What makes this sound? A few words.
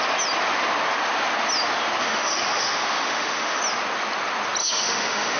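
ambient noise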